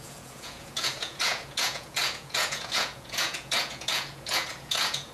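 Wooden pepper mill grinding black pepper onto steaks. A rhythmic run of short grinding strokes, about two and a half a second, starts about a second in.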